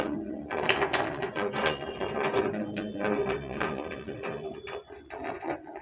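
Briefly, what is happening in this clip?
Whole masoor lentils being rinsed in a metal bowl: water swishing and lentils rattling against the metal, with rinse water splashing out into a stainless steel sink.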